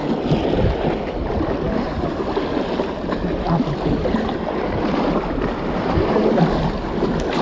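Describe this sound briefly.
Sea surf washing and splashing steadily against the boulders of a rock breakwater.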